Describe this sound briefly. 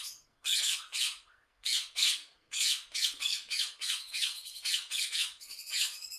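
Rainbow lorikeet calling.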